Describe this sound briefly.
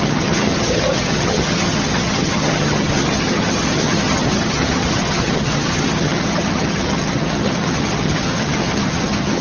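Motorboat underway: a steady engine hum under a loud, even rush of water and wind.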